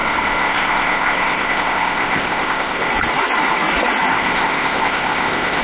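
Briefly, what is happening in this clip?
Steady, even hiss of background noise with no distinct event, broken only by a few faint clicks.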